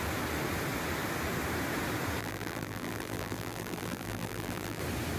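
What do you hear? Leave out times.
River water rushing over the rock ledges of a wide waterfall, a loud, steady roar.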